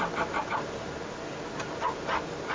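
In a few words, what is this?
pencil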